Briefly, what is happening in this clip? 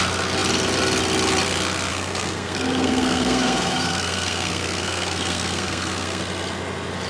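Ventrac tractor's stump grinder attachment grinding down a stump at ground level, its cutter wheel biting in with grinding that rises and falls over the steady hum of the tractor's engine.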